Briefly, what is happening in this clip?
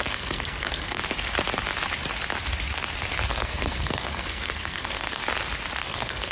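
Steady rain falling, with irregular sharp taps of single drops landing close by and a low rumble underneath.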